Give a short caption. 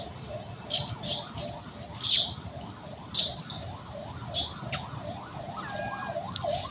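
An animal calling.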